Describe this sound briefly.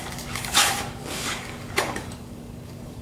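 Scattered knocks, clicks and rustling of things being handled, over a steady low hum.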